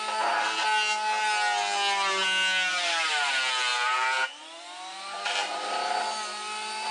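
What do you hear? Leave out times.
Electric hand planer running as it is pushed along a wooden board, planing it down. Its motor whine dips in pitch as the blades bite on each pass and rises back as the load eases, over several passes with sudden jumps in level as the tool starts or lifts off.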